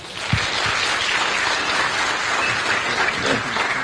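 Congregation applauding, a faint, steady patter of clapping that starts just after the beginning.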